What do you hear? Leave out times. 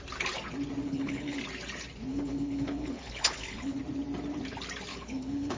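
Electrolux LAI17 17 kg top-load washing machine agitating a load of laundry in water.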